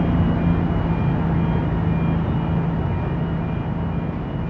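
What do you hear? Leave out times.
City street ambience: steady traffic noise under a low engine hum.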